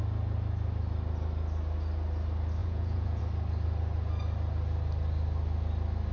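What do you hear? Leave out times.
Narrowboat's inboard diesel engine running steadily at cruising speed, a constant low rumble.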